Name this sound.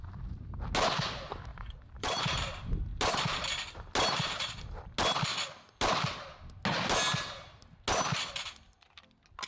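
gunshot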